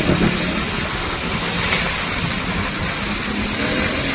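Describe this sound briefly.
A two-wheeler's engine running at steady high revs while riding at speed.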